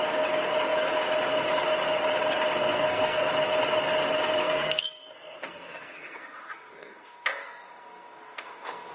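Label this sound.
drill press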